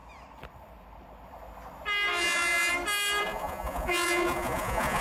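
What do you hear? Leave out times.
A train on the main line sounds its horn in three short blasts.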